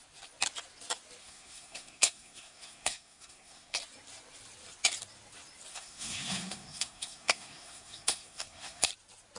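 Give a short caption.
Metal spoon clinking and scraping against a plate in scattered sharp clicks.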